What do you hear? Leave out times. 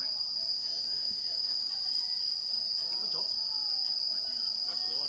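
A chorus of night insects shrilling in one steady high-pitched tone, with faint distant voices of players beneath it.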